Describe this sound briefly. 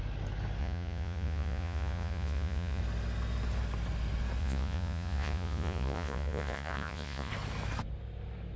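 A 4x4's engine running steadily under throttle as it crawls over rock, with scattered knocks and crunches from the tires and chassis on the rocks.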